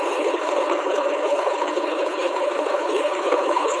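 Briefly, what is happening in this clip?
JCB 3DX Eco backhoe loader's diesel engine running steadily under load as the backhoe digs and lifts soil, with a few faint clicks and rattles.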